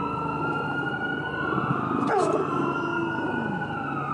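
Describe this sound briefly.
Several emergency-vehicle sirens wailing at once, their tones rising and falling and overlapping.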